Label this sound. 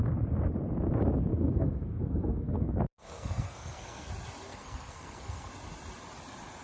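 wind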